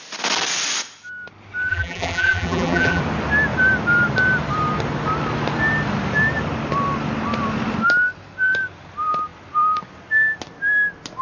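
A person whistling a slow tune in short separate notes that step up and down. A low rumble runs under the first part and stops about eight seconds in. A brief burst of noise comes just before the whistling.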